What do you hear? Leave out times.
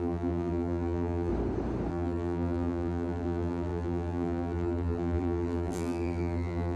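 Steady hum and rumble inside a Shizuoka Railway A3000 series electric train standing still.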